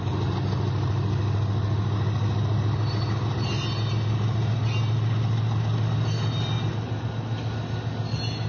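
Freight train pulling out: a steady low locomotive engine drone over wagon rumble, with several brief high-pitched squeals in the middle.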